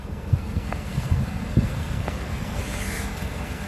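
Wind rumbling on the microphone, a steady low buffeting, with a few soft knocks.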